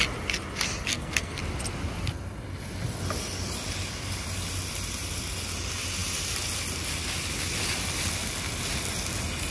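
Dry-aged T-bone steak sizzling steadily in a hot pan, the sizzle setting in about two to three seconds in. Before it comes a run of quick clicks, about three or four a second.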